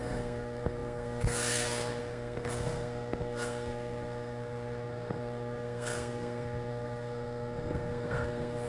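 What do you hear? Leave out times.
Steady electrical mains hum, broken by a karate practitioner's sharp, forceful breaths with her strikes in a kata.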